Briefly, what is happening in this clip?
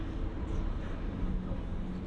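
Doosan DX225LC excavator's diesel engine and hydraulics working steadily under load, the engine note stepping up and down in pitch as it digs and swings. Three sharp knocks stand out.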